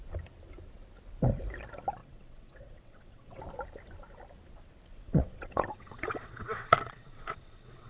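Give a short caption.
Underwater sound through a waterproof camera housing: a low muffled rumble and gurgling water, broken by several dull knocks and thuds.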